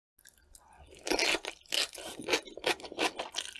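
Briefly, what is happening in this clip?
Close-miked chewing of crisp food.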